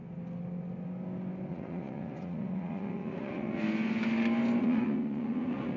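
Honda S2000's four-cylinder engine heard from inside the cabin, pulling hard in one gear with its pitch rising slowly and steadily. It is loudest a little past the middle.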